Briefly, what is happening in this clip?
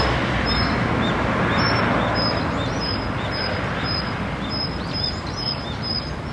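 Outdoor ambience.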